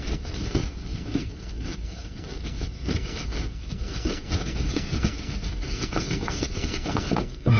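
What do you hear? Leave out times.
Plastic bag crinkling and rustling around an oil filter as hands work it loose in a cramped engine bay, with scattered small clicks.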